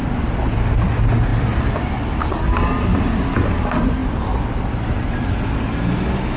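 Low, steady rumble of a vehicle going by, a little louder about a second in, with a few faint clicks and squeaks a second or two later.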